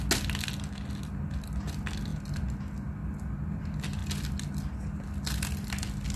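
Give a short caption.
Lumps of chalk crushed and crumbled between the fingers: irregular dry crunches and crackles. A steady low hum runs underneath.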